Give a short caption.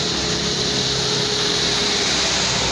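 Agramas intercity bus standing with its engine idling close by: a steady, even hum with a strong hiss over it.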